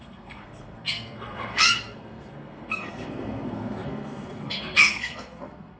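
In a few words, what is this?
puppy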